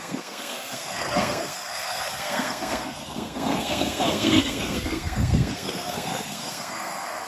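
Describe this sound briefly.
Snowboard sliding and carving down a packed snow slope: a hissing scrape that swells and fades with each turn, mixed with wind buffeting the microphone.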